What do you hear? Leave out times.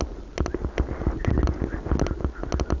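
Bicycle jolting over a rutted, muddy trail, picked up through a handlebar-mounted camera.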